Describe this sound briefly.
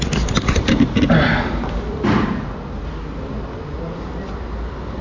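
Handling noise.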